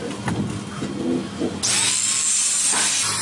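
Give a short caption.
An angle grinder working on steel tube. A few light metal clinks come first.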